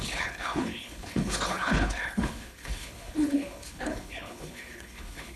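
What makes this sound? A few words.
cat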